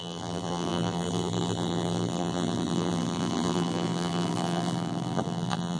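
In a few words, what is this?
spanner and engine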